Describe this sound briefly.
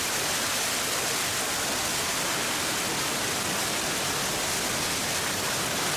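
Steady rushing hiss of floodwater being churned and sprayed as a car tows a wakeboarder through a flooded street.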